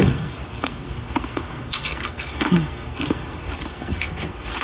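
A door with a lever handle being opened, with scattered knocks and clicks: a loud knock just after the start and a few sharp clicks later.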